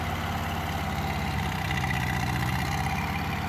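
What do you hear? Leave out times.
Old farm tractor's engine running steadily.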